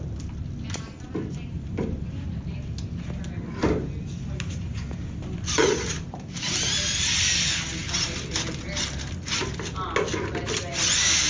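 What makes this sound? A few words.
robot motor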